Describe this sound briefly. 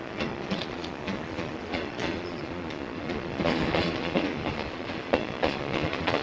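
Yellow JR West 115 series electric train, two coupled sets, approaching and passing, growing louder, with a rapid clickety-clack of wheels over rail joints.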